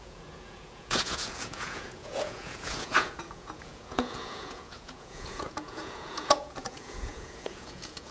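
Handling noise from a rubber coolant hose with a metal hose clamp being picked up and worked in the hands: rustling that starts about a second in, with scattered light clicks and knocks.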